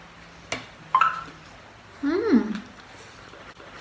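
Mouth sounds while eating: a wet click, a brief high squeak, then a short closed-mouth 'mm' of enjoyment whose pitch rises and falls.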